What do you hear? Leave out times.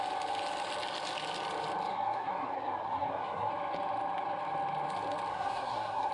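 Twin-shaft shredder running with a steady motor whine, its toothed rotors chewing coconut shell and husk fibre.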